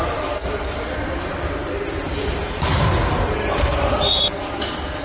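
A volleyball smacks sharply once, about three seconds in, in an echoing gym. Players' voices and short high sneaker squeaks on the wooden floor run around it.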